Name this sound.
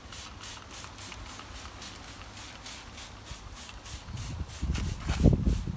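spray bottle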